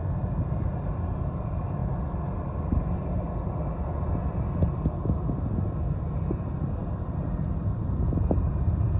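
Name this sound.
jet airliner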